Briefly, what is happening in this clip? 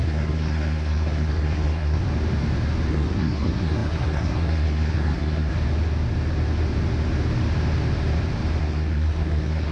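Beechcraft Musketeer's piston engine and propeller droning steadily in flight, heard inside the cabin.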